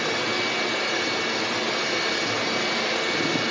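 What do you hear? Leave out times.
Electric hand mixer running steadily at an even speed, its beaters whisking cupcake batter with cocoa powder in a bowl.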